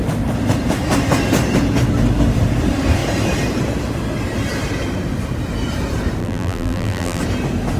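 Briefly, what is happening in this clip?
Double-stack intermodal container train's well cars rolling past at close range, a steady rumble of steel wheels on rail.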